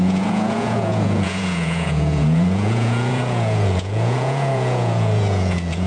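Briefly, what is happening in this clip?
Daihatsu Rocky 4x4's engine revving up and down over and over as it claws through a deep muddy rut.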